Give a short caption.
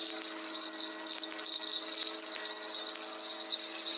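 Shark upright vacuum cleaner running steadily, its motor whining over a strong rushing hiss of air, with a dense crackle as dry granular debris and glitter are sucked up from the rug.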